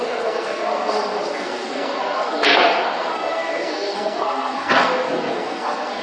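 Pool cue striking the cue ball with a sharp click about halfway through, followed about two seconds later by a softer knock of a ball striking a ball or rail on the table. Voices murmur in the background of a large room.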